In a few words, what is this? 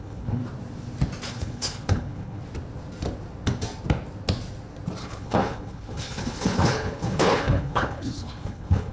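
kitchen utensils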